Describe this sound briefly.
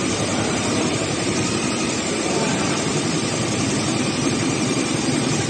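Richpeace CNC heating-wire sewing machine running, its sewing head stitching with a fast, even needle rhythm over a steady mechanical hum.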